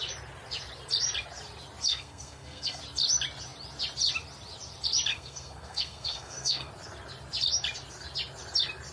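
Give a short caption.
Small birds chirping.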